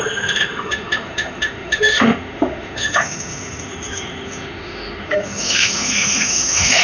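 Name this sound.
excavator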